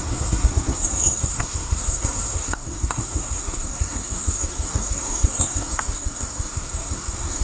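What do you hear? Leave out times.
Motorcycle engine running at low speed, a pulsing low rumble as the bike crawls over a rough, muddy dirt track. A steady high whine of insects runs underneath, with a few faint short chirps.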